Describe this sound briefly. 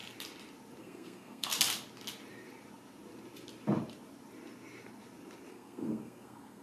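Ragdoll kittens at play on a rug.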